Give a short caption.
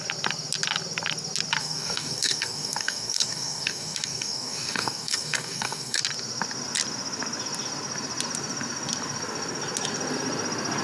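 Sharp wet clicks and crackles from hands squeezing pearls out of the flesh of a large freshwater mussel, over a steady high insect buzz.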